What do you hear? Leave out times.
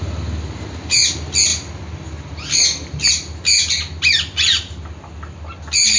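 Parrots squawking: a long run of short, sharp, high-pitched calls, often several in quick succession.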